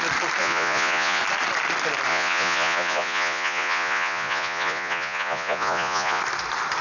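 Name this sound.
applause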